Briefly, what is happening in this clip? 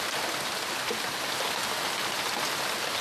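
Steady rain falling on banana leaves and climbing vines: an even hiss of drops with many small sharp ticks of drops striking the leaves.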